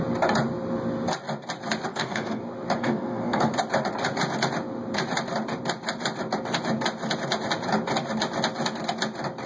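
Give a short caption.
Manual portable typewriter being typed on: keys and typebars striking the platen in quick, irregular runs of clacks.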